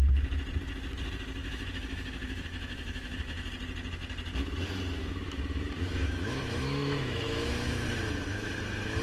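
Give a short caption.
Yamaha snowmobile running along a trail over a constant low rumble.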